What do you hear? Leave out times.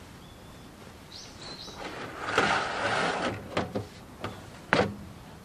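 A flat metal camp table top and its folding metal leg frame being slid out of a van's cargo bay.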